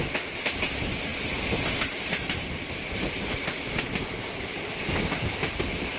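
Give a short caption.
Passenger train in motion, heard from an open coach window: the coach's wheels rumble and clatter over the track with many irregular clicks, over a steady rushing noise.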